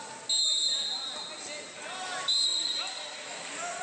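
A whistle blown twice, each a long, steady, shrill blast about two seconds apart, stopping the wrestling action. Voices in the hall carry on underneath.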